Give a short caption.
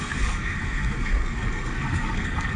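Underwater ambience picked up through a dive camera: a steady low drone of boat engines.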